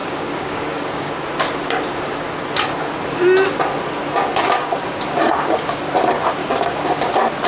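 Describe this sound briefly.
Hand snips cutting wire mesh and metal flashing: an irregular run of sharp clicks and metallic clanks, with the sheet metal and mesh rattling as they are handled.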